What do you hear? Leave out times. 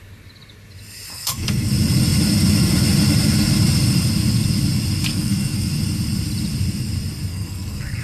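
Clicks and knocks of a hot sandwich maker being closed and handled.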